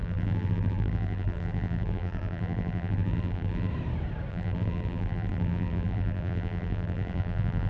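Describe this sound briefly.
Motorcycle engine revving up and down as the heavily loaded bike labours at low speed through deep sand.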